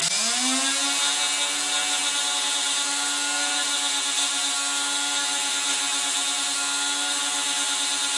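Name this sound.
power tool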